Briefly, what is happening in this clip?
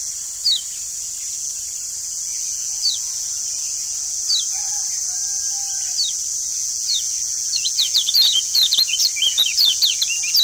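Kecial kuning (Lombok yellow white-eye) songbirds chirping in quick clusters of high, rapid notes, loudest in three bouts.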